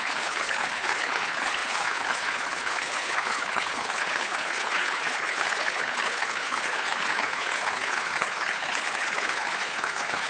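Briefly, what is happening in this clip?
Audience applauding, a dense, even clapping that holds a steady level.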